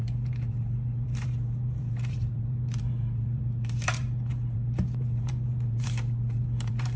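A metal fork pressing down along the edges of a pastry on a parchment-lined baking sheet to seal it: scattered soft clicks and scrapes of the tines on the paper and tray, the sharpest about four seconds in. Under them runs a steady low hum.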